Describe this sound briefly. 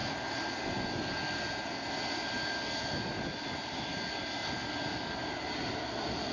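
Boeing 737-200 freighter's two Pratt & Whitney JT8D turbofans running at taxi power: a loud, steady rumble with several high whining tones over it.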